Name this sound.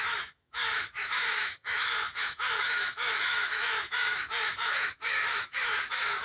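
crow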